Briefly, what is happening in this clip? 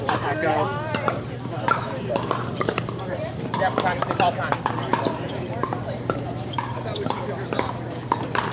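Indistinct chatter of players and onlookers around pickleball courts, with scattered sharp pops of paddles striking plastic balls on nearby courts.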